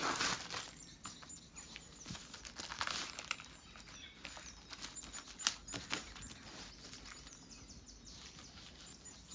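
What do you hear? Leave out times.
Clear plastic shrink-wrap being handled and peeled off a large hardcover book: irregular crinkling and crackling in bursts, with sharp clicks and quieter stretches in between.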